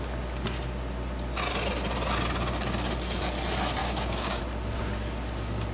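Utility knife slicing through the packing tape on a cardboard box: a scratchy, rasping cut lasting about three seconds, starting about one and a half seconds in, with a few light clicks around it.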